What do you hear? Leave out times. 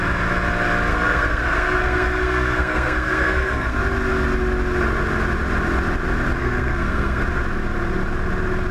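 Chevy Nova's engine winding down after a drag-strip pass.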